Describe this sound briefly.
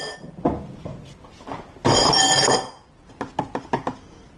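Crockery and a spoon clinking on a kitchen counter while breakfast is put together.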